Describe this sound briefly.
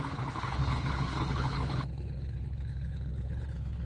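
Supercharged V8 of a pro street Chevy II Nova rumbling at low speed.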